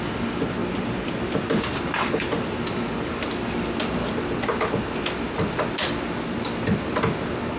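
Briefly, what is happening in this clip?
Irregular light clicks and ticks of a Phillips screwdriver working at the screws of a truck's door panel, about a dozen in all.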